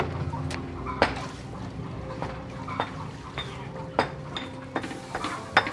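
Stone pestle knocking in a stone mortar, sharp strikes about every half second, then lighter metal clinks as raw ducks are laid on a wire grill rack.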